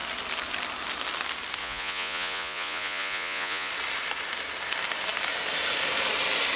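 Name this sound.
rain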